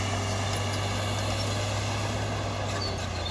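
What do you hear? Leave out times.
Heavy diesel engine of earth-moving machinery running steadily under load.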